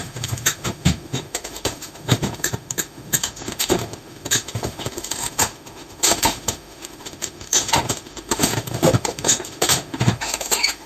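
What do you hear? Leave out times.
Irregular clicks, clinks and rattles of hand tools and metal parts as a recessed downlight fitting is taken apart by hand: wires being cut, a screwdriver working the fixings, and the thin aluminium reflector being handled.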